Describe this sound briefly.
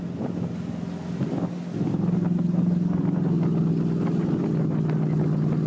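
Towing motorboat's engine pulling away under load.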